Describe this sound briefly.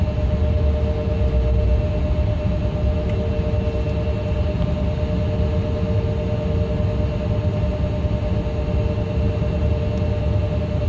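Cabin noise of an Embraer E175 regional jet with its GE CF34 turbofans running steadily: a low rumble and rush of air.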